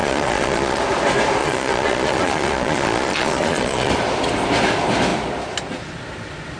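Passenger train carriage rolling along the track: a steady rumble with the wheels clicking over rail joints, falling to a quieter rumble about five and a half seconds in.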